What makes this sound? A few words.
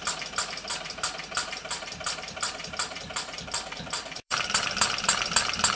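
model engine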